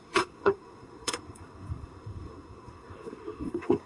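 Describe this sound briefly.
A handful of sharp clicks and knocks from hands handling a computer monitor's plastic back and stand.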